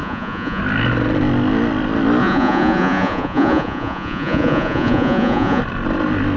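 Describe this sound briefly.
Beta enduro motorcycle engine heard from on board the bike, revving up and down constantly with the throttle over rough trail. Frequent short knocks and clatter from the bike hitting the uneven ground run through it.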